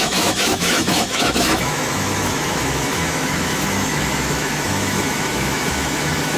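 A rasp scraping in quick even strokes, about four a second, shaping the bamboo knife handle. After about two seconds it gives way abruptly to a steady rushing hum from the charcoal forge's air blower.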